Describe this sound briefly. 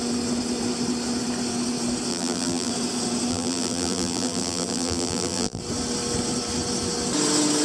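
1800 W, 48 V brushless DC electric motor of an amphibious canoe running with a steady hum over water and wind noise.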